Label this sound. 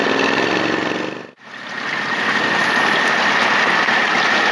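ATV engine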